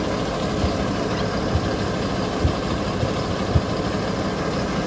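A motor vehicle's engine running steadily at low revs, with several short dull low thumps in the middle of the stretch.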